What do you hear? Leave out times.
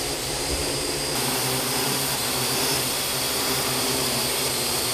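Parrot AR.Drone 2.0 quadcopter hovering: a steady buzz from its four electric motors and propellers, several steady tones over a hiss.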